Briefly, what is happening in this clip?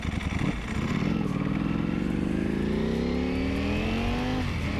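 Ducati Panigale V4S's V4 engine, fitted with a dry clutch, heard from the rider's seat while riding. Its pitch climbs and falls several times as the throttle is opened and closed.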